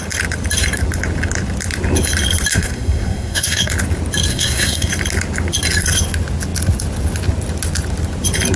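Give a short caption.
Budgerigar pecking and munching seed food from a small plastic cup: quick, irregular, faint clicks of its beak against the cup and the food.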